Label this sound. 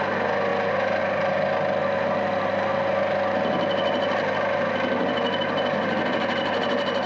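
lathe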